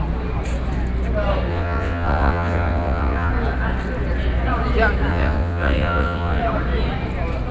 Ministry of the Interior, Taipei City - Nonviolent occupation
Nonviolent occupation, Zoom H4n+ Soundman OKM II
18 August 2013, 22:28